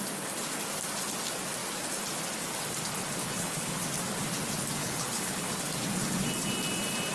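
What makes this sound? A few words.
rain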